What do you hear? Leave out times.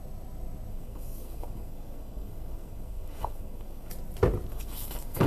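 Boxed tarot card decks being handled and pulled out of a row: after a quiet start, a few sharp knocks of card boxes clacking together, with rustling of cards in between.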